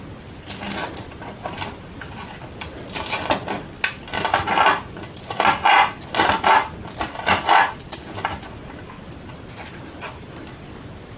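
Kitchen knife cutting crunchy batter-fried chicken strips on a cutting board: a run of short, crisp cuts and knocks of the blade on the board, loudest around the middle and fading out over the last few seconds.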